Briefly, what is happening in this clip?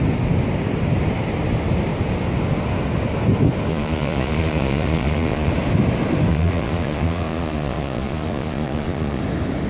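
Ocean surf breaking and washing up a sandy beach, a steady rushing noise that swells and eases, with wind buffeting the microphone.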